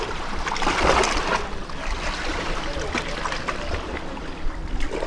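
Sea water splashing and trickling around a kayak, in irregular surges.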